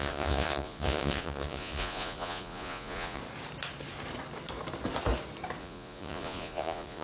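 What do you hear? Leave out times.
A cardboard pastry box being handled: rustling and light taps and clicks.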